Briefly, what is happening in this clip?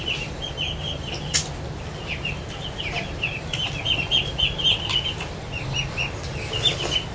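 A high-pitched, rapidly pulsing chirring from animals calls in long phrases with short breaks.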